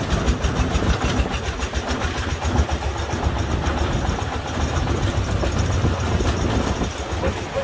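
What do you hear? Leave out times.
Công nông farm truck's single-cylinder diesel engine running with a steady, rapid beat.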